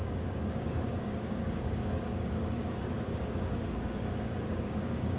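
Steady low mechanical drone of running machinery, even and unchanging, with a faint steady whine above it.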